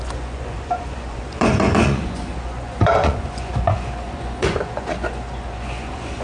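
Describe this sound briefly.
Cookware clatter: a wooden spoon scraping and knocking against a metal pan and pans being handled, in several short separate knocks and scrapes.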